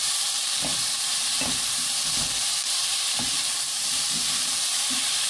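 Julienned bellflower root sizzling steadily in a hot nonstick pan as it is tossed with two wooden spatulas. Soft strokes of the spatulas come every second or so, with one sharp click about two and a half seconds in.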